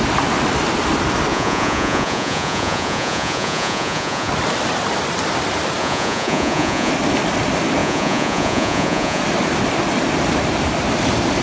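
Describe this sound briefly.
Whitewater rapids rushing steadily over and between river boulders, a constant loud wash of water.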